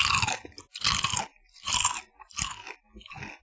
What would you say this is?
Sound effects > Human sounds and actions
I each some very crunchy potato chips very loudly. I did not clean it up, I leave that to you to do in your preferred method! Recorded with my H1essential Handy Recorder